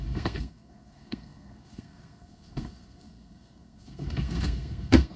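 Laminate under-bed storage drawer sliding on its runners with a low rumble and a few clicks, then sliding again and ending in a sharp knock about four and a half seconds in.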